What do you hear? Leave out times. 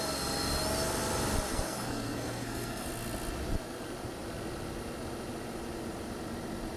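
Twin-turbo V6 of a 2022 Toyota Tundra TRD Pro with TRD air filters, picked up by a microphone under the hood while driving in sport mode.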